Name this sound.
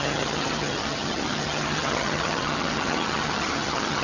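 stream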